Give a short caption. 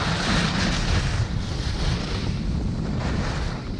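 Wind buffeting the microphone of a camera carried by a skier in motion down a piste.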